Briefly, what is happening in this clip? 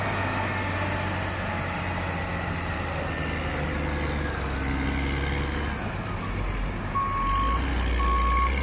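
Heavy diesel snow-clearing machines, among them a Caterpillar motor grader, running steadily with a deep engine rumble.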